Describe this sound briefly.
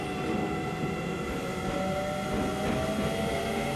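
Seibu 9000 series train's Hitachi IGBT-VVVF inverter and traction motors pulling away, heard from inside the car: a whine of several tones rising in pitch as the train accelerates. Wheel and rail noise grows steadily louder.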